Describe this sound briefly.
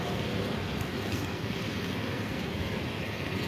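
Road traffic on a bridge, with motor scooters and motorcycles passing.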